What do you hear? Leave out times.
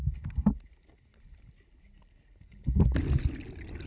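Two hard splashes or knocks of water against the side of a boat.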